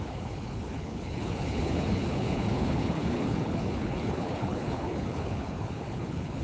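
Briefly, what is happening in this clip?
Sea waves breaking on the beach and washing up the shore.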